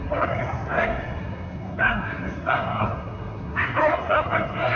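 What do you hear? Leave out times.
A man speaking at length to a crowd, in continuous phrases with short pauses.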